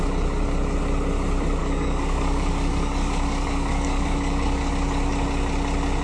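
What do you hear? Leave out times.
Vehicle engine idling steadily: a low rumble with a steady hum over it.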